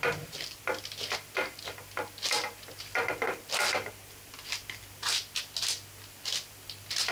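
Hands patting and pressing a disc of soft brioche dough flat on parchment paper in a baking tray: irregular soft pats and paper rustles, with a couple of sharper strokes about two and three and a half seconds in.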